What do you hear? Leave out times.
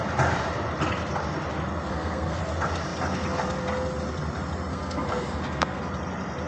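Sumitomo excavator's diesel engine running steadily under load as it digs and swings, with a few short knocks and one sharp click from the working machine.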